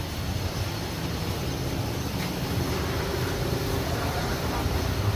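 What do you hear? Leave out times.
Hummer H2's V8 engine idling steadily with a low, even hum.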